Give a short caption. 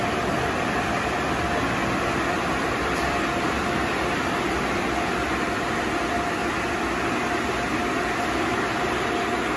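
Car wash air dryer blowers running, a loud steady rush of air with a faint steady whine.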